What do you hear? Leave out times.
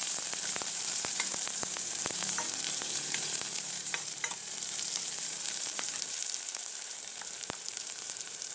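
Food frying and sizzling in a pan while it is stirred, with scattered clicks and knocks of the utensil against the pan.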